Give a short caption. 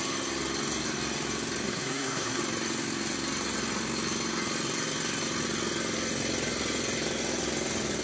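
PDTHR-300 truck-mounted water well drilling rig running under test, its engine and air compressor at work and compressed air blasting dust out around the drill head.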